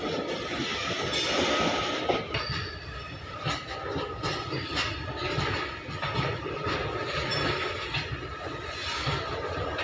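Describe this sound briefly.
Goods train wagons rolling past on steel rails.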